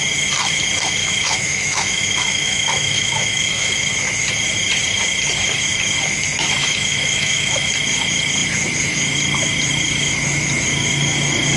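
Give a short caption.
Steady chorus of calling frogs and insects: one high tone held throughout.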